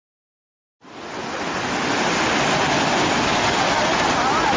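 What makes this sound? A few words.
ocean waves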